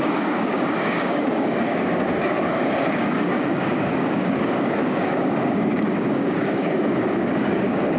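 A formation of Aermacchi MB-339 jet trainers climbing away just after takeoff, their Rolls-Royce Viper turbojets giving a loud, steady rushing noise.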